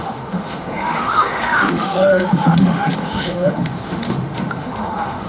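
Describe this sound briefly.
Scattered shouts and calls from players and sideline spectators at an outdoor junior rugby league game, coming in short bursts rather than steady talk.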